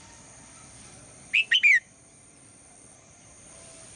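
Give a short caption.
Red-whiskered bulbul calling.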